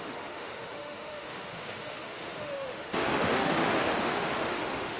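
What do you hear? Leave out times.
Sea waves breaking and washing up a dark sand beach: a steady rush of surf that the speaker calls quite noisy.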